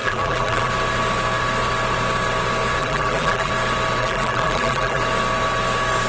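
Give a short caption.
Metal lathe running at a steady speed during single-point threading of a stainless steel part: an even machine whine of several steady tones over a low hum.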